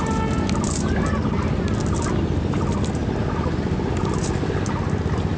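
Outdoor rural ambience: birds calling in the background, with short bursts of rustling from a cast net being handled.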